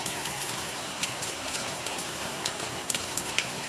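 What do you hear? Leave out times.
Steady rain falling on plant leaves, heard as a constant hiss with many sharp individual drop taps.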